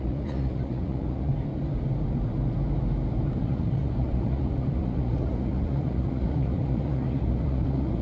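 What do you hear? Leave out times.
Aircraft cabin noise in flight: a steady low drone of engines and rushing air, heard from inside the cabin.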